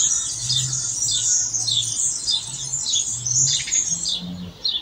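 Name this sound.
bird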